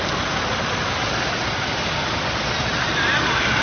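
An SUV rolling slowly past, its engine running and tyres on the road making a steady low noise.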